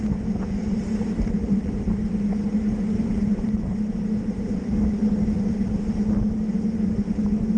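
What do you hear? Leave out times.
Steady wind and road rush on the microphone of a camera riding in a pack of road-racing bicycles, a constant loud noise with a low hum.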